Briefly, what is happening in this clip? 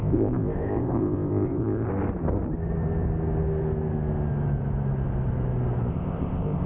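Braaap Moto4 sportsbike engine running under way. Its note rises and drops in steps as it goes up and down through the gears, under heavy wind noise on the microphone.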